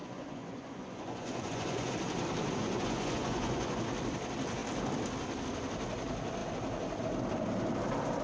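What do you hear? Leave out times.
Automatic car wash spraying the car, heard from inside the cabin: a steady rush of water hitting the windscreen and body, with the wash machinery running.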